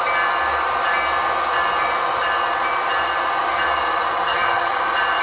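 Model trains running on a layout: a steady whirr of wheels on track, with thin, high, ringing tones that keep on and short ones that come and go.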